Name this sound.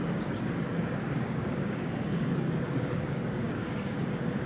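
bird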